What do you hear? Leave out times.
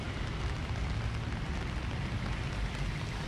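Rain falling with a steady hiss over the low rumble of street traffic, with vehicles passing on the wet road.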